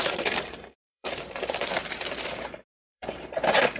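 Plastic shrink-wrap crinkling and tearing as it is pulled off a cardboard trading-card box, in three bursts with short pauses between them.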